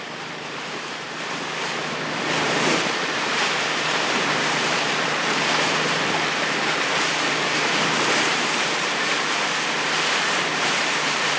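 Water rushing and splashing alongside a boat, with wind buffeting the microphone. It grows louder about two seconds in and then holds steady.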